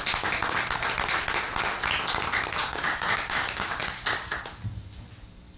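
A roomful of people applauding, a dense run of hand claps that dies away about five seconds in.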